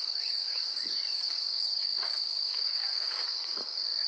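Insects trilling in a steady, high-pitched chorus, with a run of quick rising whistled notes in the first second and a few faint clicks.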